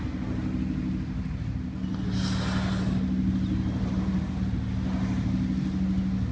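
Whale-watching boat's engine running with a steady low hum. About two and a half seconds in, a brief rush of noise sounds over it.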